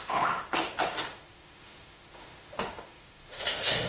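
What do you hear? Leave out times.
Irregular metallic clinks, knocks and short scrapes of tools and bike parts as a rear wheel and axle are fitted into a dirt bike's swingarm.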